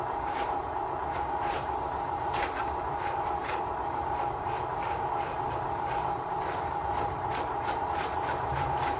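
Small electric RC dump truck's tipper motor running with a steady whine as the bed tilts up and back down, with scattered sharp clicks.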